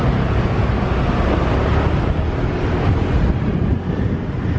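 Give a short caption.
Steady rush of a motorbike taxi ride through street traffic: the small motorbike engine runs under wind and road noise.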